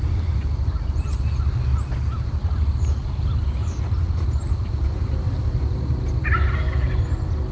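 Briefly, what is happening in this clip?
Outdoor farm ambience.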